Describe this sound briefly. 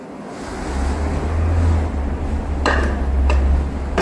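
Dry burdock seeds poured and spooned into a plastic cup on a scale, heard as short rattling bursts with sharp clinks of a metal spoon.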